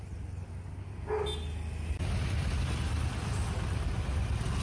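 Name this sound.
dog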